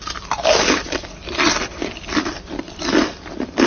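Crunching from chewing a bite of deep-fried shrimp toast (menbosha) on rice bread, crispy-fried. There are about five crisp crunches a little under a second apart.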